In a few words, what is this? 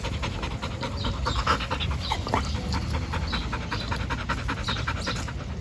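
dog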